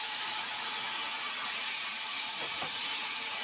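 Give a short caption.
Sawmill band saw running and cutting sengon logs into boards: a loud, steady high-pitched whine and hiss, with a few knocks scattered through it.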